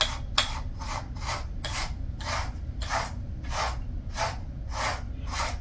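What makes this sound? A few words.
dog brush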